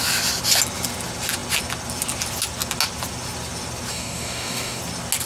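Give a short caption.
Scout Woodsman bushcraft knife handled in its leather sheath: light rubbing of leather and a handful of sharp, separate metallic clicks.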